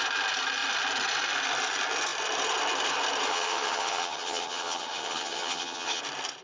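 Commercial belt-driven cheese grater machine, with an electric motor turning the cutter head, switched on for a test run. It starts suddenly and runs loud and steady, drops a little about four seconds in, and cuts off shortly before the end.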